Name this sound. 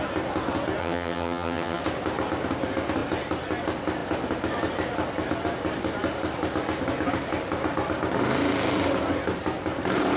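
drag motorcycle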